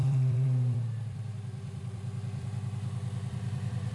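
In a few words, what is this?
car engine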